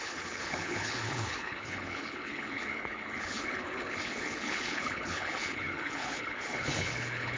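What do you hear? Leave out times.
Kitchen tap running into a sink basin, a steady rush of water splashing on the porcelain, with a few sharp knocks along the way.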